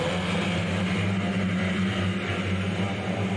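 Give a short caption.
Two-stroke outboard engines of a pack of kyotei racing hydroplanes running flat out, the drone growing louder as the boats approach.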